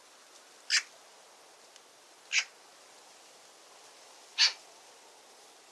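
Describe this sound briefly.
Eurasian magpie giving single short, harsh calls at uneven intervals, six in all.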